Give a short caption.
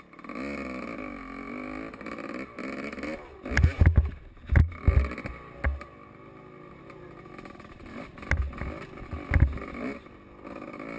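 Gas Gas EC 250 enduro motorcycle heard from a camera mounted on the bike.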